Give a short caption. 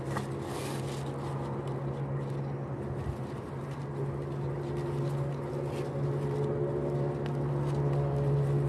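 Large leaves and tape rustling and crinkling as they are handled.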